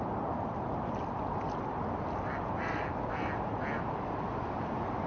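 A duck quacking four times in quick succession over a steady low background noise.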